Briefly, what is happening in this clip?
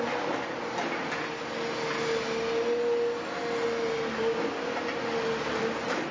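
CAT 336F long-front demolition excavator working, its engine and hydraulics running under a steady high whine while the demolition jaws crush concrete floor slabs.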